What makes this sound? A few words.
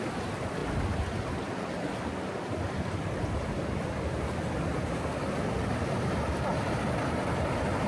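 river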